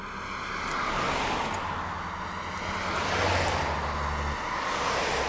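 Passing road traffic: tyre and engine noise swells and fades about three times over a low steady hum.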